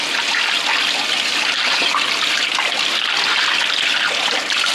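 Kitchen tap running while hands are washed under it, the steady flow broken by small splashes.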